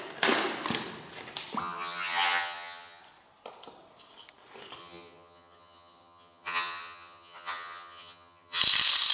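Large freshwater mussel shells being handled: knocks and clatters of shell, and water running and splashing off a mussel as it is rinsed. Near the end a louder rush of hiss lasts about a second.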